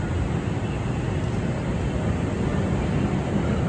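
Steady low rumble of city background noise, traffic and wind, unbroken by any distinct event.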